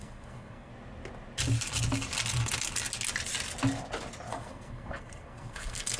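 Trading card packs and cards being handled: the crinkle of a torn wrapper and quick clicks and flicks of cards, starting about a second in.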